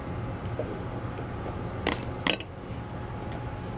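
Metal spoon set down into a cardboard pie box: two sharp clacks about half a second apart a little after the middle, over a steady background hum.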